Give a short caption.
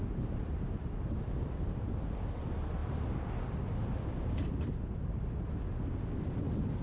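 Steady rush of wind and road noise from a car driving, with wind buffeting the microphone.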